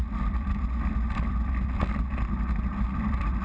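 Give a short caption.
Mountain bike ridden over a snowy, icy trail.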